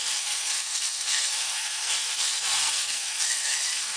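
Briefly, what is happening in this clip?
A wire-feed (MIG) welder laying short welds on steel, heard as a series of separate crackling bursts.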